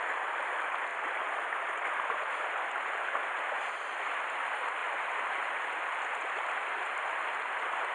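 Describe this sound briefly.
Mountain stream rushing over rocks and small cascades.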